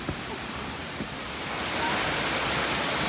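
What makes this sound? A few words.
stream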